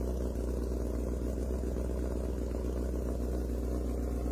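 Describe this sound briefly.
Honda CBR1000RR inline-four running through a Toce dual-tip exhaust: idling.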